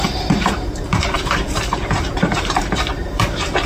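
A spoon stirring thick yogurt in a plastic bowl, making light, irregular clicks and taps against the bowl.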